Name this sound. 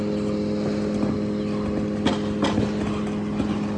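motor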